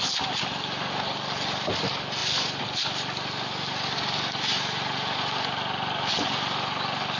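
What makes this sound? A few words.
cast net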